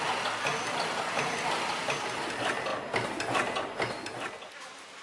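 Automatic sachet filling and sealing packing machine running, its sealing jaws and linkages clicking and clacking in a steady repeating cycle over a continuous mechanical whir. Near the end the sound drops quieter and thinner.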